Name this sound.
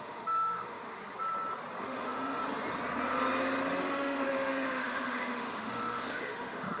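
reversing alarm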